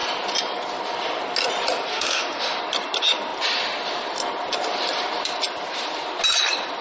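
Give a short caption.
Irregular metallic clinks, taps and knocks as an Allen key and steel machine parts are handled while the guide barrier and star-wheel turntable of a bottle filling machine are unbolted, over a faint steady hum.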